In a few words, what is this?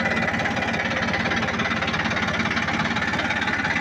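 tractor engine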